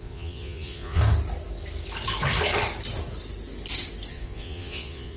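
A few brief knocks and short rustling or rushing sounds of kitchen handling, the loudest a knock about a second in, over a steady low hum.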